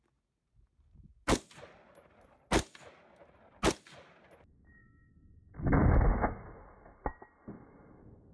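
AR-15 rifle fired three times, a little over a second apart, each shot a sharp crack with a short echo. About two seconds later comes the loudest sound, a duller, muffled boom of about half a second, followed by two small clicks.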